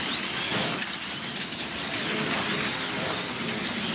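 Electric motors of wing-class slot cars whining as they race round the track, several high whines gliding up and down in pitch over a steady noise of the cars running in the slots.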